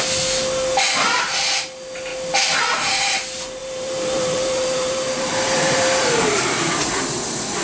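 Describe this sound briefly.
Hardinge VMC-800II CNC vertical mill running under power, its tool-changer carousel swinging in to the spindle.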